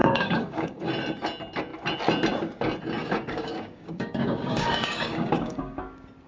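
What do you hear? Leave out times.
Rusty steel tiller tines and their shaft clanking and clinking as the tines are worked off the transmission shaft by hand.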